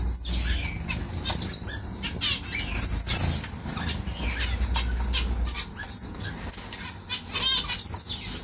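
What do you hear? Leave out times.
A flock of small cage finches, zebra finches among them, chirping with many short, high calls, mixed with the flutter of wings as birds fly about.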